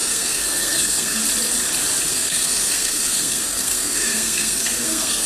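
Sesame and jaggery mixture with melting ghee sizzling steadily in a nonstick frying pan while a spatula stirs it. The jaggery syrup is cooking down to a thick paste.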